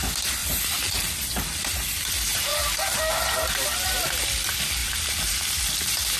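Beef stir-frying in a very hot pan, sizzling steadily, with sharp clicks and scrapes of the utensil against the pan. A rooster crows in the background about two and a half seconds in.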